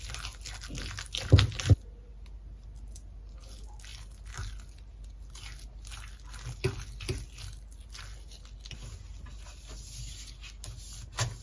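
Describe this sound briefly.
A metal fork clinking and scraping against a ceramic baking dish while mashing and mixing boiled potato with egg and grated cheese, with many sharp taps.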